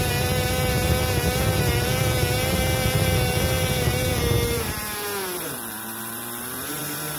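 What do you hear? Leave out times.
Cox two-stroke glow model engine with a two-blade propeller running at full throttle, near 14,400 rpm.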